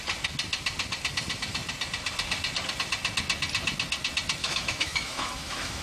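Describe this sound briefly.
Boeing 747's four jet engines running at takeoff thrust as the airliner lifts off and climbs away.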